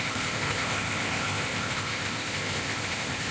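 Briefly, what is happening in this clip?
Band sawmill running steadily with an even, engine-like drone, the blade turning without cutting into the teak log.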